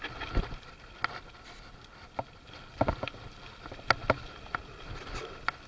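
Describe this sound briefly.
Mountain bike rolling down a rough dirt singletrack: irregular clatter and knocks from the bike's chain and frame as it jolts over roots and rocks, over a steady rush of tyre and wind noise.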